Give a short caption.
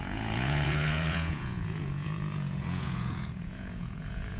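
Motocross dirt bike engine revving hard and dropping back again and again as it rides the dirt track, its pitch climbing and falling with each burst of throttle.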